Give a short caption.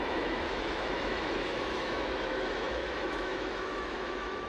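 Silver Metropolitan express train with its class 101 electric locomotive passing at speed.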